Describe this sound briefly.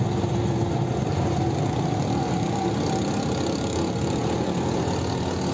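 Small engine of a motor rickshaw running steadily as it drives through traffic, its pitch rising and falling with the throttle.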